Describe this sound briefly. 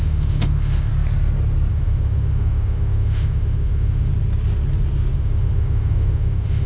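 Car engine and road noise heard from inside a moving car: a steady low rumble.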